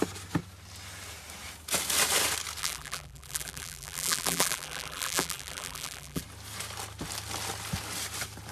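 Plastic packing crinkling and rustling as a hand rummages through bubble wrap and air pillows in a cardboard box, loudest about one and a half seconds in, with a few small sharp clicks.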